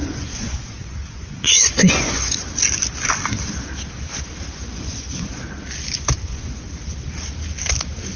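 Small knife cutting through the stems of saffron milk cap mushrooms in dry pine needle litter: soft scraping and rustling, with two sharp snaps in the last two seconds. A brief breathy vocal sound about two seconds in.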